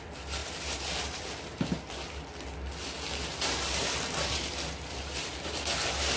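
Tissue paper and a cardboard box being handled, rustling in bursts that are loudest about three and a half and five and a half seconds in.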